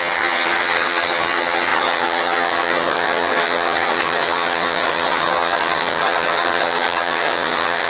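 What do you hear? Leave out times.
O scale model trains rolling along the track, giving a steady rushing noise with no distinct tone.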